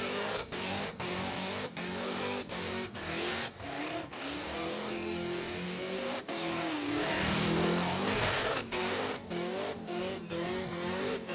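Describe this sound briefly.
Supercharged V8 of a Holden VL Commodore revving hard through a burnout, its note climbing and dropping over and over, over the rush of rear tyres spinning and smoking on the pavement.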